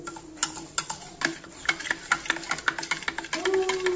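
Metal spoon stirring milk in a glass tumbler, clinking against the glass in quick, irregular ticks that come faster in the second half.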